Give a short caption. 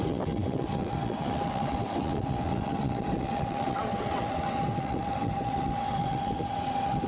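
Jet aircraft engine running, a steady high whine over a rushing noise.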